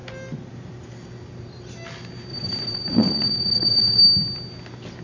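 A public-address microphone feeding back: a single thin, high whistle that swells to a peak a little past the middle and fades out near the end, over a low steady hum.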